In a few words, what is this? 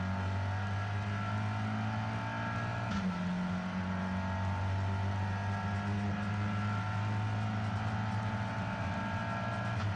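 race car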